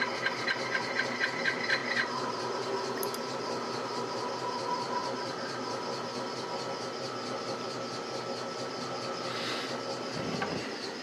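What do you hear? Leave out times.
Metal lathe running under a cut as a carbide tool turns a small recess into a spinning steel-grey shaft.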